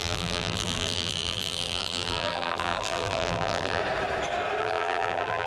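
Court sound of a basketball game in a large indoor gym: the ball bouncing on the hardwood floor with indistinct voices echoing in the hall. The sound starts abruptly.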